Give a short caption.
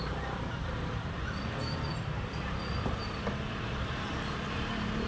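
Busy market ambience: a steady low rumble under the chatter of many background voices.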